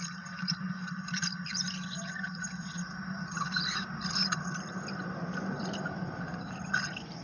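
Opened ceiling fan motor (outer rotor around a copper-wound stator) turning with a steady low hum, overlaid with frequent irregular ticks and scraping clicks.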